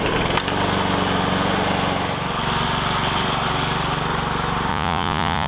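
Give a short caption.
Walk-behind petrol lawn mower pull-started.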